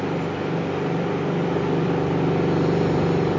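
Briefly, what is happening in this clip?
A steady low machine hum made of several held tones, unchanging in level.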